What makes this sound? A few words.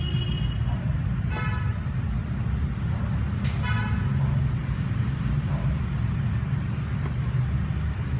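traffic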